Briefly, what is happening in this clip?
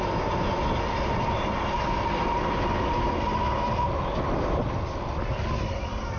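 Heavy wind rumble and street noise from riding a Super73 ZX electric bike in traffic, with a steady high whine over it.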